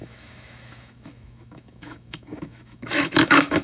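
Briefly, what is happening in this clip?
Hands scraping and rubbing over a corrugated cardboard shipping box in several stretches of rapid scratching with short pauses between, ending with a blade cutting along the packing tape.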